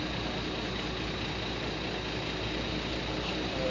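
Steady road-traffic noise with a low rumble and a faint steady high tone.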